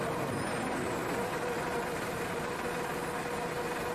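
A machine running steadily, with a constant faint hum under an even mechanical noise.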